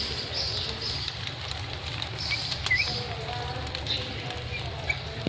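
Rose-ringed parakeets giving a few faint, short rising chirps over a steady low rumble.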